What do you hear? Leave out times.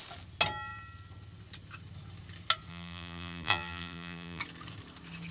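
A knife chopping on a plastic cutting board.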